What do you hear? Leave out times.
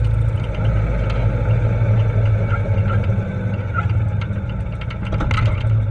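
Ural Gobi sidecar motorcycle's flat-twin engine running steadily under way.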